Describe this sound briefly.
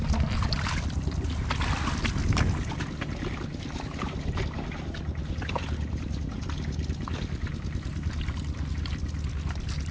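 Wind rumbling on the microphone, with scattered splashing and squelching as feet wade through a flooded, muddy rice paddy.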